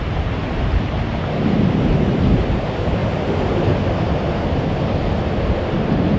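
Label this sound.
wind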